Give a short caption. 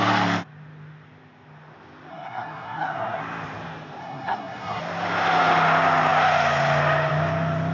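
2021 Porsche Panamera driven hard on a track: the engine runs at high revs while the tyres squeal through the corners.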